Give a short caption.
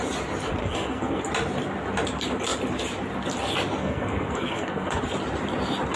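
Close-miked eating of momos by hand: chewing and short, scattered mouth clicks and smacks.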